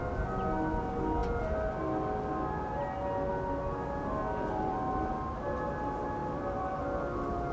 a street organ is playing somewhere around, then slowly disappearing, heard in the backyard
(Sony PCM D50)
Köln, Deutschland, November 2012